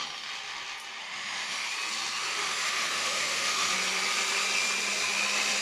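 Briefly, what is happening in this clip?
Electric rotary polisher with a small pad, running steadily while buffing a lacquer finish.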